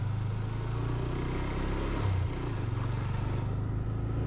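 Motorcycle engine running steadily while riding, under a broad rush of wind and road noise, with a brief change in the engine note a little over two seconds in.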